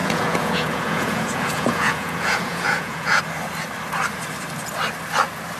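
Doberman panting in quick short breaths, about two a second, starting about one and a half seconds in, with a couple of sharp clicks before it.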